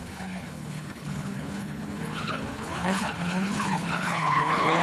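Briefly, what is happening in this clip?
Drift cars at full throttle, engines revving up and down again and again as the drivers work the throttle through a slide.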